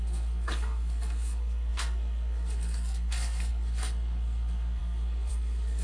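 A steady low hum runs throughout. Over it come scattered light taps and rustles of foam model-airplane parts and styrofoam packing being handled, about seven of them, spread unevenly.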